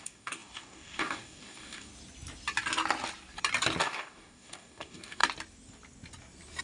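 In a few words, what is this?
spoon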